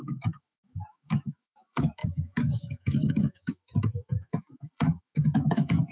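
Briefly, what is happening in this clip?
Typing on a computer keyboard: quick runs of keystrokes broken by short pauses.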